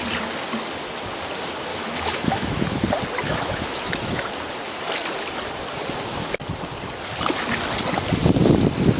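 Choppy sea water splashing and lapping against a sea kayak's hull, with wind buffeting the microphone and rumbling louder in the last couple of seconds.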